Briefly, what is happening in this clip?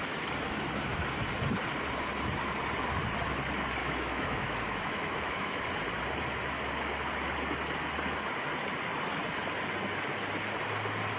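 Running stream water.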